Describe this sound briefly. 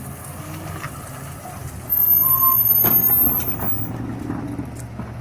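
Autocar ACX rear-loader garbage truck with a McNeilus body.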